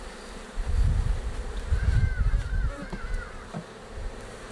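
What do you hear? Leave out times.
African honeybees (Apis mellifera scutellata) buzzing steadily around an open hive being worked.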